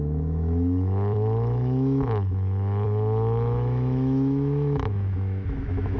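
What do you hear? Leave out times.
VW Golf 7 GTI's turbocharged 2.0-litre four-cylinder exhaust, heard at the rear bumper, pulling hard several times with rising pitch. Between the pulls come long stretches of rapid crackling and popping on overrun: the overrun burble (Schubblubbern) in the rival tuner's software, which he finds applied far too long and too loud.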